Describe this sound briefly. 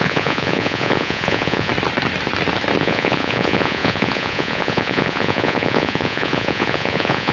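Heavy rain falling steadily on waterlogged ground and puddles, a dense, even patter.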